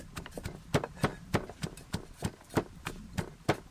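Wooden pestle pounding garlic and sliced lemongrass in a wooden mortar for curry paste: a steady rhythm of dull thuds, about three strikes a second.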